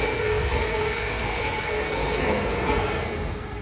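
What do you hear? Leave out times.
Class 444 electric multiple unit running through the station at speed.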